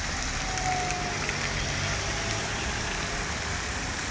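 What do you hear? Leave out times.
Slow traffic on a wet road: car engines running and tyres hissing on the rain-soaked asphalt.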